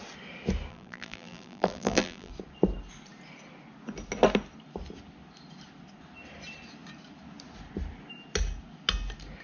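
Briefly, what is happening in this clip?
Hand tools clinking and tapping on a workbench: a steel rule with a centre-finder head and a metal scriber being picked up, set down and positioned against a small metal part, in scattered sharp clicks.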